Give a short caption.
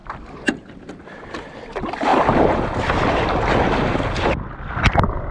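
Sit-on-top kayak being paddled through choppy sea: paddle strokes splashing, water rushing and slapping along the hull, and sharp knocks and splashes throughout.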